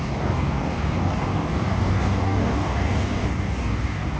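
Two-cylinder diesel engine of a 20 kVA open generator set running steadily, with a low, even pulsing.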